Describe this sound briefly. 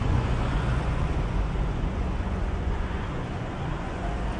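City street traffic.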